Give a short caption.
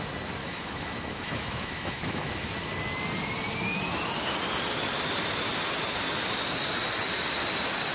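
F/A-18 jet engines running with a high whine.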